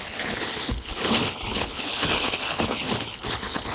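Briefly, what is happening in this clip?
Packaging crinkling and tearing in the hands as a small toy is unwrapped from an advent calendar compartment, an irregular run of crackles with a few louder rips.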